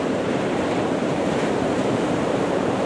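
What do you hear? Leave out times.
Ocean surf from a typhoon swell breaking and washing in.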